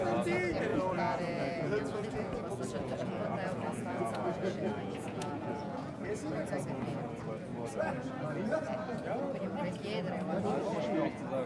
Linden-Nord, Hannover, Deutschland - Nachtleben auf der Limmerstraße
Nachtleben auf der Limmerstraße in Hannover Linden-Nord, aufgenommen von Hörspiel Ad Hoc, Situation: Leute feiern und genießen die Sommernacht, Jemand hat Geburtstag, ein Straßenmusiker taucht auf und spielt ein Ständchen, Aufnahmetechnik: Zoom H4n
Hannover, Germany, 12 July, 22:00